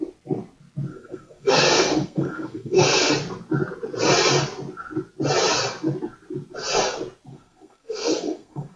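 A man blowing up an inflatable raft by mouth: heavy, noisy breaths at the valve in a steady rhythm, about one every second and a quarter, growing loud about one and a half seconds in after quieter breathing.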